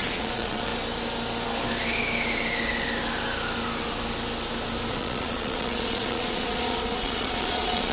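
JR West 223 series electric train idling at the platform: a steady hum with a constant high whine from its onboard equipment, then starting to pull away near the end. A single falling tone sounds about two seconds in.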